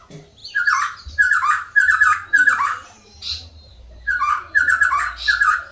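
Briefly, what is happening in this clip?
White-rumped shama singing: a run of four loud, rapidly trilled phrases repeated one after another, a short pause, three more of the same.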